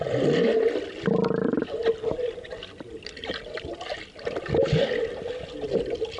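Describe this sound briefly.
Swimming-pool water heard underwater: a muffled gurgling, bubbling wash from swimmers moving around the camera, over a steady low hum. It swells into louder rushes of bubbles several times.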